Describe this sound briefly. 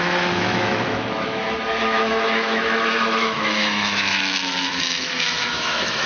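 Engine of a 1960s Turismo Carretera racing coupe (cupecita) run hard on track.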